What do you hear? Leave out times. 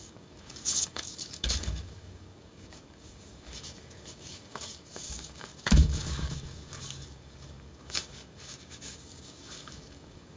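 Thread being pulled through punched holes in leather while hand saddle-stitching: faint, scattered short rasps and rustles of thread and handled leather.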